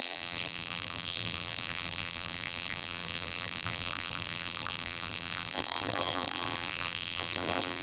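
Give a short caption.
Onion, ginger and garlic pastes sizzling in hot oil and ghee in a pot: a steady frying hiss with a few louder spurts.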